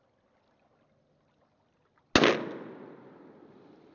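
One shotgun shot at a flying duck, about two and a half seconds in, its report dying away slowly over the next two seconds.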